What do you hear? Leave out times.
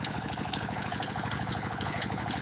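Stationary engine running a belt-driven sugarcane crusher, with a fast, even beat, while cane stalks are fed into the geared crushing rollers.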